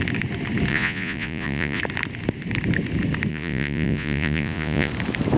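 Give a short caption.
Raindrops striking the camera and its microphone: a dense, irregular patter of small sharp ticks, over a low rush of wind and surf.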